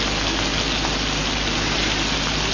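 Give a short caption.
Shrimp in a spicy red sauce sizzling steadily on a hot griddle pan.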